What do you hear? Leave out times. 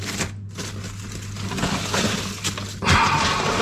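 Ice chunks crunching and clattering as a hand digs through a box of iced fish, in several scraping bursts.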